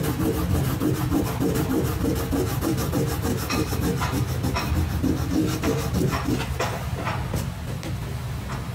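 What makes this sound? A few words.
crayon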